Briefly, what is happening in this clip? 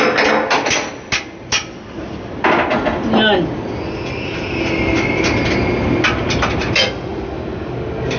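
Metal knocks and clinks of hand tools working on a vehicle's underside during gearbox removal.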